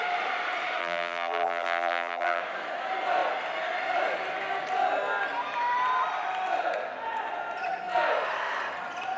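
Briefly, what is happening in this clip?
A badminton doubles rally in a large hall: rackets striking the shuttlecock and shoes squeaking on the court floor, with voices echoing around the hall throughout.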